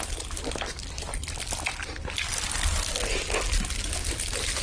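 Close-miked ASMR eating sounds of a large chicken shawarma roll: wet chewing and mouth sounds with many small irregular clicks and crackles.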